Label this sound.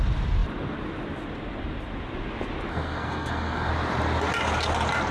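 metal bowls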